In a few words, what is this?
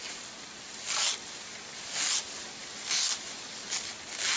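tulle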